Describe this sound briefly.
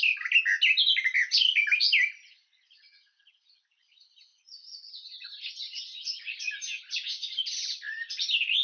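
Garden warbler singing.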